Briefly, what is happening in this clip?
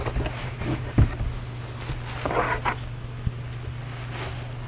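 Plastic box liner rustling and crinkling as it is pulled and spread inside a cardboard packing box.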